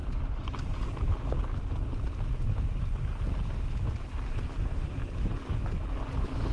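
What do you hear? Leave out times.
Wind buffeting the microphone during a fast mountain-bike descent, with a continuous rush of tyres rolling over loose dirt and scattered knocks and rattles from the trail.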